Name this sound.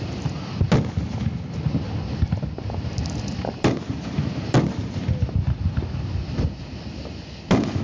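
fireworks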